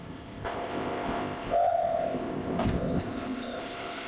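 Steady sea surf and wind noise. A short rising-and-falling cry comes about one and a half seconds in, and a sharp thump about a second later as something plunges into the sea below the cliff.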